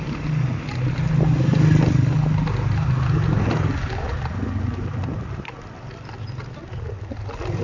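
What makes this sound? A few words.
vehicle engine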